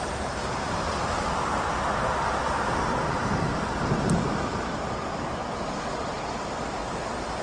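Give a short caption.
Stormy city ambience.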